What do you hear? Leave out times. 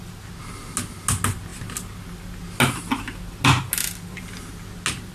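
Scattered light clicks and taps of a small precision screwdriver and tiny screws being worked out of a laptop's plastic display lid, with a few louder knocks among them.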